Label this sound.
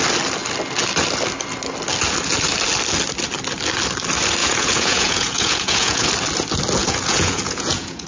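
plastic bag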